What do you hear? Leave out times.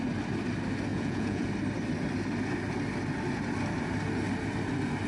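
Rice combine harvester's engine running steadily under load as it works the field, an even, unbroken drone.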